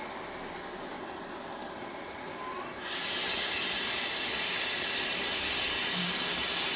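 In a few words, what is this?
gas burner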